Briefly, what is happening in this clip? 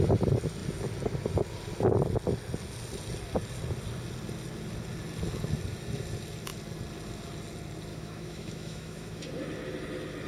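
Fendt 927 Vario tractor's 7.8-litre six-cylinder turbodiesel running steadily while hauling a loaded water tanker.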